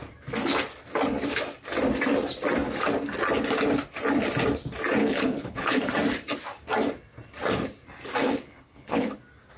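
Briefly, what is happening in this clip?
A cow being milked by hand.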